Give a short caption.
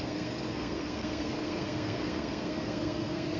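Metal lathe running steadily: an even motor and gearbox hum with a few steady tones.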